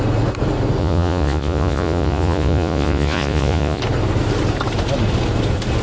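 A motor-driven water pump runs with a steady low hum as it drains the puddle. Scattered snaps and rustles come from water hyacinth stems being pulled apart by hand.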